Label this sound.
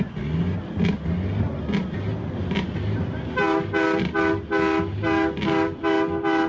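air horn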